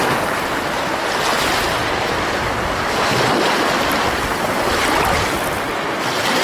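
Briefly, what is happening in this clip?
Ocean surf: waves breaking and washing up a sandy beach in several swells.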